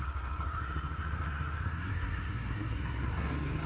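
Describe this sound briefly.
Harley-Davidson Sportster S's liquid-cooled V-twin running under way at low speed.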